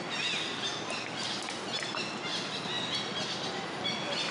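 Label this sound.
ambience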